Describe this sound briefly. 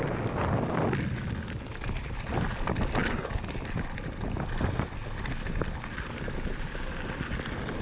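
Wind rushing over the camera microphone as a Santa Cruz Bronson mountain bike rolls down a gravel and small-stone trail, with continuous crunching and rattling from the tyres and bike over the stones.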